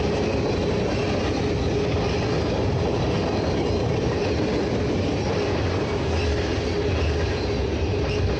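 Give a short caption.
Approaching GE diesel freight locomotives (a CN Dash 8 and an NS Dash 9) sounding their multi-chime air horn in blasts.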